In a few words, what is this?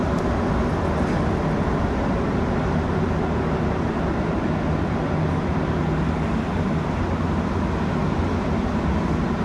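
metro train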